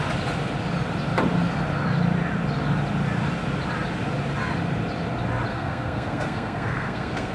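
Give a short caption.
Steady hum of distant traffic.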